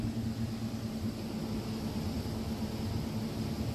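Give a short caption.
Motorboat engine running at cruising speed under way: a steady low drone mixed with the rush of wind and water.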